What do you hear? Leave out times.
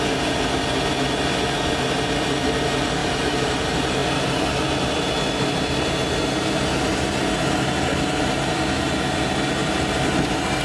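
An AH-64D Apache's auxiliary power unit, a small gas turbine, starting up.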